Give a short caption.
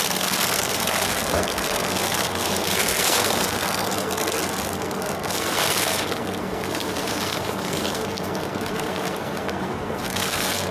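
Baking parchment rustling and crinkling as it is lifted and pulled to roll a cream-filled meringue sheet into a roulade, in soft irregular swells.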